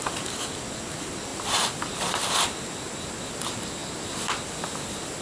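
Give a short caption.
Brown paper bag crinkling and rustling in short scattered snatches as two cats wrestle on it, with a couple of sharp crackles, over a steady faint hiss.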